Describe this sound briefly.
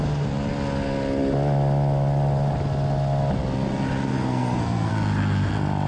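Several 90 cc pitbike engines running together at race pace, their pitches overlapping and rising and falling over and over as the bikes accelerate and back off.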